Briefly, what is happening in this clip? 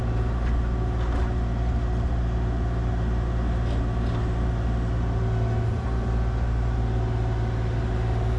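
Engine of heavy equipment running steadily at a constant speed.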